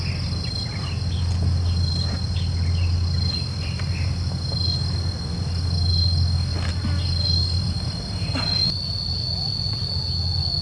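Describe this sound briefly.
Steady high-pitched chorus of forest insects, pulsing rapidly.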